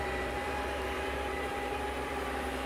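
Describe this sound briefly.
Case IH Maxxum 140 tractor engine running at steady revs under load as it pulls a drag harrow through the soil, with a steady whine riding over the engine note.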